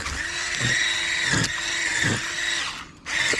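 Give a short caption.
Electric fish scaler running against the scales of a large sheepshead: a steady high whine with repeated clicks, cutting out briefly a few times as the scaler is lifted and repositioned.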